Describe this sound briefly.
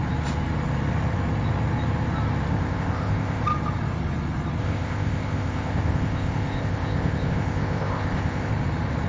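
Heavy diesel engine idling steadily, a constant low hum that neither rises nor falls.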